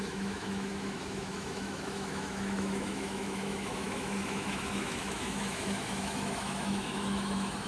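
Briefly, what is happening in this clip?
Steady machine hum: a constant low drone with a fainter tone an octave above it, over an even wash of noise.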